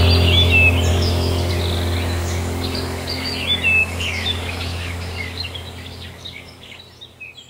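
Background soundtrack of a low steady hum with bird chirps over it, fading out to silence near the end.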